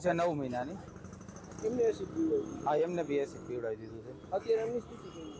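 A man speaking Gujarati into reporters' microphones, in short phrases with brief pauses.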